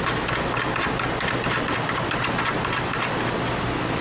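Rapid light clicks of a bolt being turned in by the fingers on the plastic beak's mount, about seven or eight a second, stopping about three seconds in. A steady low hum runs underneath.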